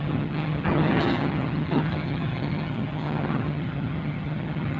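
Heavy box truck rolling off a ferry's steel bow ramp, its diesel engine running under loud metallic clatter: a burst about a second in and a sharp bang at two seconds as the wheels cross the ramp.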